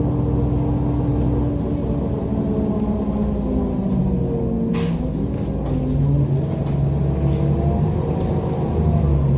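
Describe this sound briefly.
Heuliez GX127 city bus's diesel engine and drivetrain heard from inside while driving.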